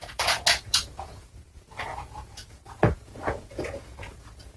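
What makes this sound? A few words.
syringe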